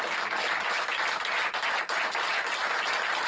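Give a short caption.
Small audience applauding, a dense steady patter of many hands clapping.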